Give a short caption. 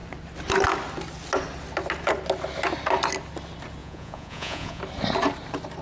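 Scattered plastic clicks and taps as wiring-harness clips are pried off the back of a 2020 Jeep Grand Cherokee taillight housing and its connector is unplugged.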